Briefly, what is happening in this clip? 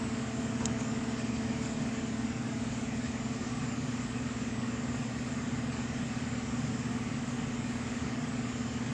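Compressed-air spray gun hissing steadily as it sprays activator over the film on a hydrographic dip tank.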